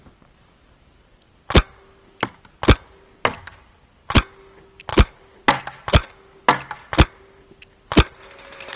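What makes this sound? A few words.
paintball marker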